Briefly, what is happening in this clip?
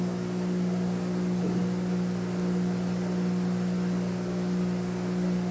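A steady low hum made of several fixed tones that runs on unchanged.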